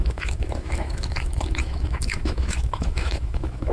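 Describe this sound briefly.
Close-miked chewing and crunching with many sharp wet mouth clicks, from eating rice with spicy squid and fried salted sepat (gourami) fish by hand.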